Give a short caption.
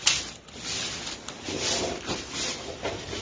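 Pond water splashing and swishing in short repeated bursts as a fine-mesh shrimp net is lifted and shaken in the shallows.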